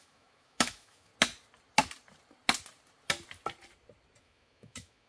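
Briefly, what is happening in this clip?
A blade chopping wood in a steady series of sharp blows.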